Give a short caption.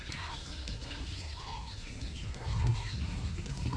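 Homemade three-wheeler with a 150cc engine driving slowly past.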